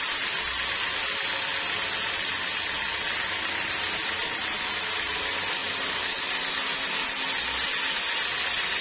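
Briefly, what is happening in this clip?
Band sawmill blade cutting lengthwise through a jackfruit-wood log: a steady rushing, hissing noise that holds at one level throughout, with a faint hum underneath.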